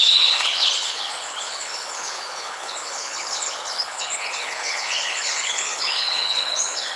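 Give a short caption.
Several songbirds chirping and trilling over a steady background hiss.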